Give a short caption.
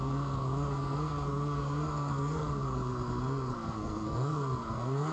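Two-stroke mountain snowmobile engine running under throttle while riding, its pitch rising and falling as the throttle is worked.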